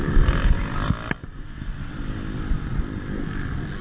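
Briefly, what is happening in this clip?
Onboard sound of a KTM Freeride-E electric dirt bike racing over a rough dirt track: steady wind rush and noise, frequent knocks and rattles from bumps, and the engines of nearby petrol dirt bikes revving up and down.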